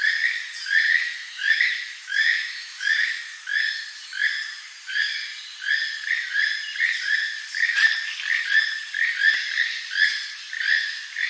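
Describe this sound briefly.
Keel-billed toucan calling.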